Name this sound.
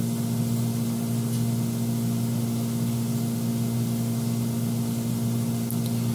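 electrical hum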